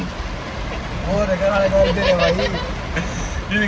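Steady low road and engine rumble of a car, heard inside the cabin while it drives, under a man's voice laughing and vocalising without words near the start and again midway.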